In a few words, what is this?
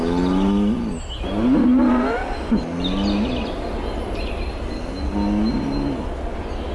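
farm machinery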